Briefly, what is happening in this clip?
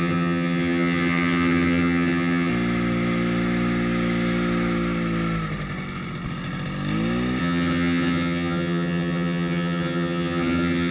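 Yamaha snowmobile engine running under throttle at a mostly steady pitch. Several times the pitch falls and climbs back as the throttle is eased and reopened.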